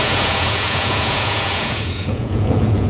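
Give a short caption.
Moving diesel locomotive, heard from on its hood: a steady low engine hum under the continuous rumble of wheels on the rails.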